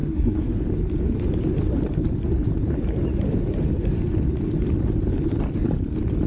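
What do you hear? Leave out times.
Bicycle tyres rolling over a rough gravel road, a steady low rumble mixed with wind on the handlebar-mounted camera's microphone, with a few short knocks from the bike jolting over stones.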